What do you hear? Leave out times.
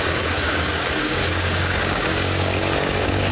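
A vehicle engine running steadily under a constant hiss of road or wind noise.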